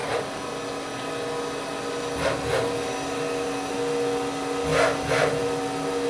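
1991 Bridgeport Interact 412X CNC vertical machining center running a drill/tap program with no workpiece. There is a steady hum from the machine, and short whirs from its drives as it moves: at the start, about two seconds in, and twice close together near the end.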